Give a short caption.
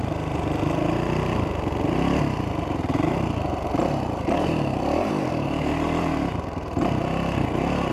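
A 450 quad's engine heard from on board while riding, revving up and down over and over as the rider accelerates and shifts.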